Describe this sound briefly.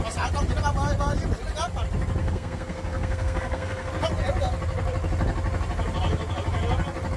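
Small wooden boat's engine running steadily under way, a continuous low drone with a constant hum above it. Indistinct voices talk over it at times.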